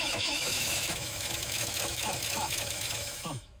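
A long-dormant V8 in a 1979 Ford F100 cranking on its starter motor and kicking into a few firings without catching to run. It winds down a little before the end, with a short laugh.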